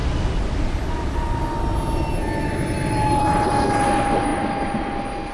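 Small model turbine jet engine (ACE x80, 80 N thrust) in a radio-controlled Global Aerojet T-33 running with a whine that slowly falls in pitch as the jet comes in to land. There is a louder swell of engine noise about three and a half seconds in, and the sound fades near the end.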